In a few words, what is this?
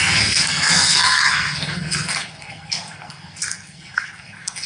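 water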